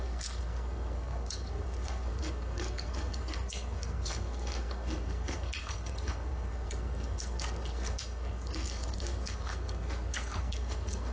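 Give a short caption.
Close-up eating sounds of a person chewing and slurping thick stir-fried rice noodles: wet mouth smacks and sharp clicks at an irregular pace.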